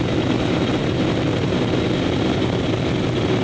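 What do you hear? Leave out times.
Propeller aircraft's engine and propeller heard from inside the cabin in flight: a steady, unchanging drone with a low hum and a higher tone over a rushing noise.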